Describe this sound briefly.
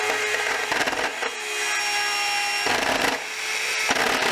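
Bosch EasyCut 12 cordless nano-blade saw running and cutting into a plastic machine housing, steady throughout with a few brief dips in level.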